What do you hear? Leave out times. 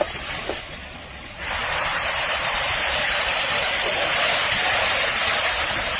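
A paste sizzling loudly in hot oil in a steel kadai.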